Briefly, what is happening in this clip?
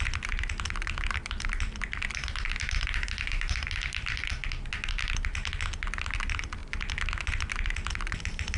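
Fast continuous typing on a Monka 6067 aluminium gasket-mount keyboard with PBT Cherry-profile keycaps, a dense run of key clacks.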